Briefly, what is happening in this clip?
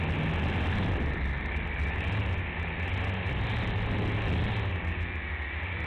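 Small Altitude 2.0 camera quadcopter in flight: a steady propeller whir under heavy low wind rumble on its onboard microphone.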